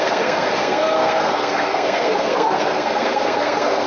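Chatter of a group of people standing together, several voices talking at once in overlapping conversations.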